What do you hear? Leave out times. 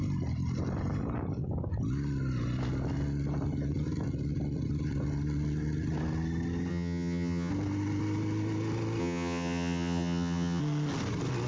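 Motorcycle engine under way.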